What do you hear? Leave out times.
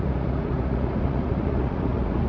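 Steady low rumble of an SUV's engine and tyres heard from inside the cab as it drives slowly.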